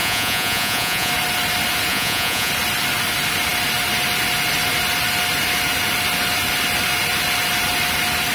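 Sanyo Denki San Ace 120 (9SG1212P1G03) high-speed 12 V fan running on about 9 volts: a steady rush of air with a steady humming tone over it.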